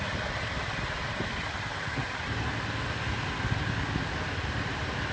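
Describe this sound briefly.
Motor scooters running at a steady cruising speed through a road tunnel: a continuous low engine drone with road noise.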